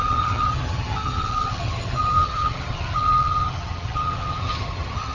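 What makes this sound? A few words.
backup alarm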